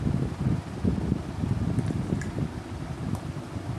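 Air from a room fan buffeting the microphone: a low, uneven rumble.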